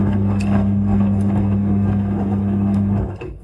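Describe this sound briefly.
Front-loading washing machine's drum motor running with a steady low hum as it turns the drum, the laundry tumbling inside with many soft knocks.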